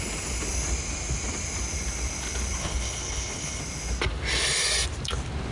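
A long drag on a vape pen: a faint, steady high hiss as air is drawn through it, then a short breathy exhale about four seconds in, with a small click just before it and another just after.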